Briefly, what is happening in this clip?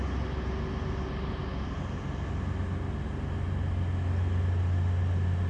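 Diesel test train passing slowly: Class 43 HST power cars hauling yellow Network Rail coaches, with a steady low engine hum over wheel and rail rumble.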